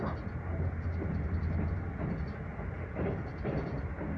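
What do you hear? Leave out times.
Keisei Evening Liner limited express heard from inside the passenger cabin while running: a steady low hum and rumble of wheels on rail, with a few louder clacks.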